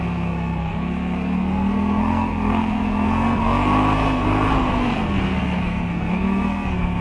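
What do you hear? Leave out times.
Polaris quad's engine running along a dirt trail.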